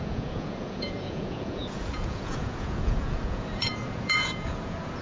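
Metal fork clinking against a ceramic bowl while eating: a light strike about a second in, then two near the end, the last the loudest, each with a short ring.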